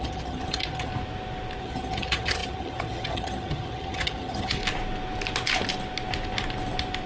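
Computer keyboard keys and mouse buttons clicking irregularly in short clusters, the loudest cluster about five and a half seconds in, as values are copied and pasted with shortcuts. A faint steady tone hums underneath.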